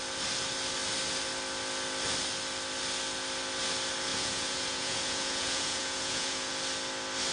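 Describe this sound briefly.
Lotos LTPDC2000D plasma cutter torch cutting 1/8-inch steel plate: a steady hiss of the arc and air, over a steady machine hum.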